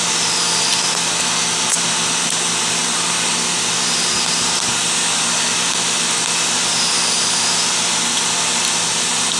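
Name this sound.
machinery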